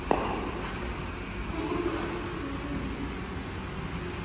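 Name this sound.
knock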